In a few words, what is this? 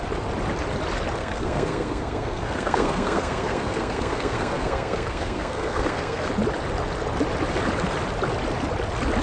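water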